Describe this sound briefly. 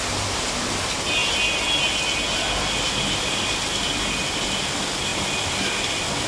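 Heavy rain falling steadily on rooftops, an even hiss with no letup. A few short high-pitched tones sound over it.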